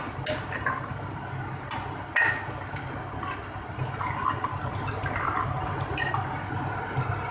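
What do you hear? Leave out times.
Metal spoon scraping and clinking against an aluminium cooking pot as thick mutton curry is stirred.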